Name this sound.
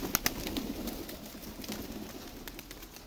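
pigeon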